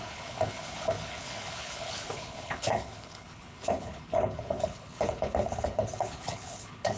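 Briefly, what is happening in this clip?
Wire whisk stirring and scraping in a stainless steel bowl while flour is worked into hot butter and water to make choux dough, the metal bowl giving a ringing note.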